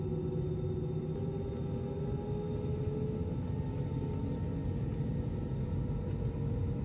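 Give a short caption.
Jet airliner's turbofan engines heard from inside the cabin: a steady droning whine with a low rumble as the plane rolls.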